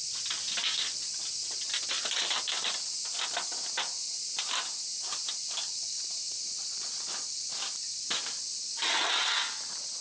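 Light clicks and metal taps from setting up a folding wire fire stand and its black fire sheet, then a brief scraping rustle about nine seconds in, the loudest sound. A steady high insect buzz runs underneath.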